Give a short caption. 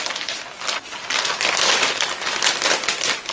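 Clear plastic zip bag crinkling and rustling in irregular bursts as collard green leaves and a paper towel are packed into it and the bag is pressed flat to push the air out.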